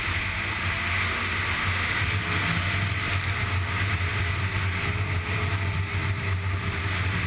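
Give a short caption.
2005 Ski-Doo GSX 600 snowmobile's two-stroke engine heard from the rider's seat.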